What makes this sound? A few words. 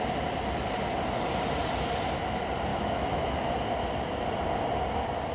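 train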